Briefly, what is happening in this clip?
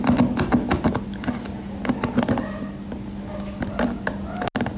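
Number wheels of a small three-dial combination padlock clicking as they are turned by thumb while codes are tried.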